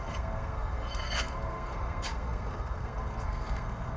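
A steady low rumble with a faint steady hum, and three faint clinks of a hand mattock striking gravel and dirt while a drain trench is dug out; the middle clink rings briefly.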